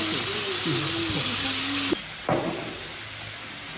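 Meat frying on an electric grill pan, sizzling loudly. About two seconds in the sizzle cuts off abruptly to a quieter hiss, with a single click soon after.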